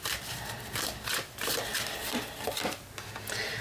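Tarot cards being handled: drawn off the deck and laid down on a cloth, a series of light, irregular card clicks and slides.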